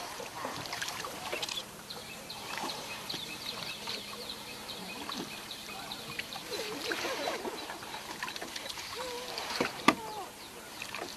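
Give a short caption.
Wooden sampan being rowed on calm water: quiet lapping and soft oar strokes.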